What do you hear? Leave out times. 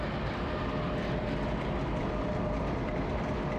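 Case 830 tractor running an 8-foot silage bagger through its PTO, loaded with chopped corn silage fed in by a chain conveyor from a self-unloading wagon: a loud, steady machinery drone with a constant hum.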